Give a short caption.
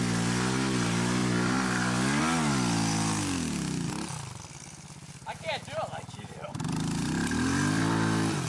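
Small dirt bike engine revving up and down over and over.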